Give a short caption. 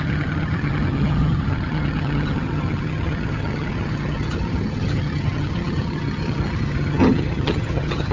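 1995 Land Rover Discovery's 300Tdi turbo-diesel engine running at low revs as the truck crawls over rock.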